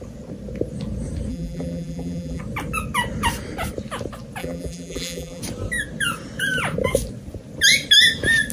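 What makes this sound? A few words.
puppy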